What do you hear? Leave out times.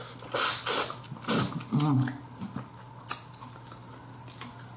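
Close mouth sounds of someone eating baked turkey necks by hand: chewing, smacking and sucking meat off the bone, in a few short bursts with quiet stretches between.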